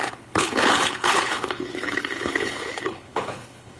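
Drinking through a straw from a paper cup: a few seconds of noisy, crackly sucking in irregular bursts.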